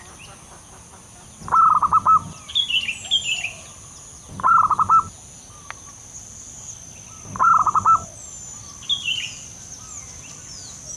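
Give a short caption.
Zebra dove (perkutut) calling.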